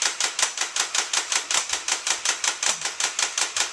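Rapid automatic gunfire, an even rattle of about ten shots a second.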